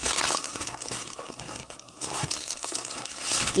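Crinkling and rustling of product packaging being handled by hand, in several irregular stretches.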